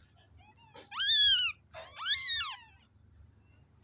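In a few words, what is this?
kitten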